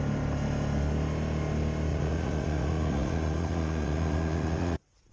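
A loud, steady engine hum holding one unchanging pitch, which cuts off abruptly a little over four seconds in. Footsteps in snow follow near the end.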